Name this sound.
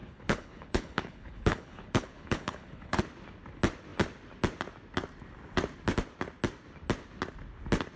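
fireworks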